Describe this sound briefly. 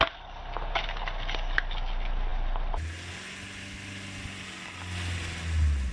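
A car engine idles and revs gently as the car creeps forward over cans and plastic bottles. Sharp cracks and pops come as they burst under the tyre, a few times over. The sound cuts abruptly and starts again several times.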